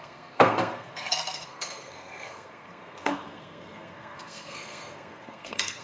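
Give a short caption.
Steel kitchenware clanking and clinking.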